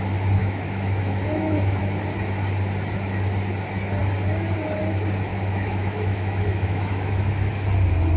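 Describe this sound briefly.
Passenger train running, heard from inside the carriage: a steady low drone with rumble.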